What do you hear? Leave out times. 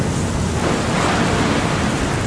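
Rainstorm ambience: a steady hiss of falling rain with several low rumbles of thunder.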